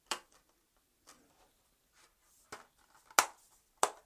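A handful of short, sharp clicks and taps from a metal steelbook disc case being handled and shut, the loudest about three and a half seconds in.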